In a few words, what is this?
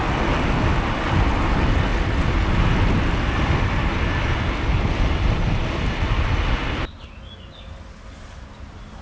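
riding noise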